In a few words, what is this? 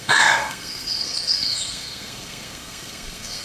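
breath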